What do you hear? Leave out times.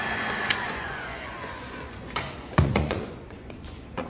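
Scattered clicks and knocks of a blade and hands working on a plastic panel.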